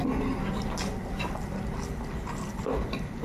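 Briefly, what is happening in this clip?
A person chewing a mouthful of rice with peas close to the microphone, with scattered wet mouth clicks and smacks, and now and then the soft scrape of fingers gathering rice off a wooden chopping board.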